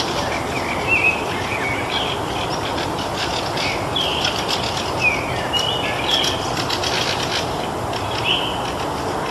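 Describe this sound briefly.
Several small songbirds chirping and singing over a steady background hiss of outdoor ambience.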